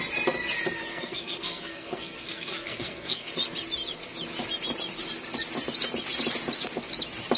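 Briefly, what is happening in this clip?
Birds and poultry calling.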